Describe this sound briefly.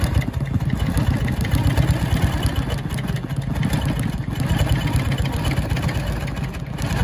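Longarm quilting machine stitching rapidly while doing ruler work.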